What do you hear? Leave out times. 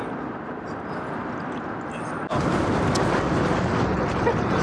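Harbour ferry under way.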